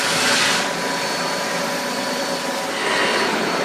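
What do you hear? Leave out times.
Roborock S6 MaxV robot vacuum running steadily as it drives across a laminate floor.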